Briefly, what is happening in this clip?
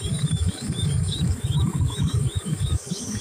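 Outdoor ambience: insects buzzing steadily, high-pitched.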